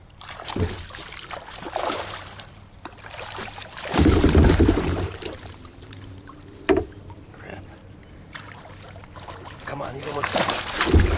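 Water splashing and sloshing as a big hooked smallmouth bass thrashes at the surface beside a kayak and is scooped into a landing net, with a single sharp knock a little past the middle.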